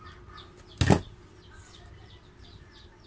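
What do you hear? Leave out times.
Needle-nose pliers and small wiring parts being handled on a workbench while a loose connector on a coffee maker's heater wiring is worked tight.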